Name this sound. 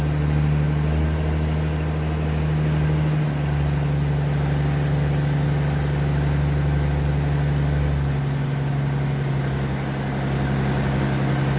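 boat engine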